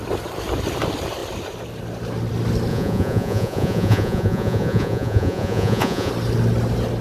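Wind buffeting the microphone on a sailboat at sea. About one and a half seconds in, a steady low mechanical hum comes in, and there are a few sharp clicks.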